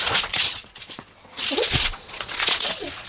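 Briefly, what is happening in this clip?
A cat dashing and pouncing after a feather teaser toy: two flurries of scrabbling paws, thumps and rustling.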